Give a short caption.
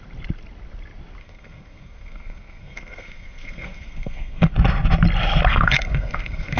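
Lake water sloshing and splashing around a camera held at the surface beside a wading horse.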